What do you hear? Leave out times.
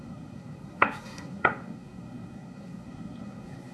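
Ceramic knife cutting enoki mushrooms and knocking on a bamboo cutting board.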